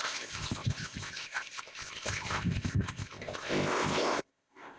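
Running water from a hose splashing and trickling into a plastic tub as brined napa cabbage is rinsed by hand, louder just before it cuts off suddenly about four seconds in.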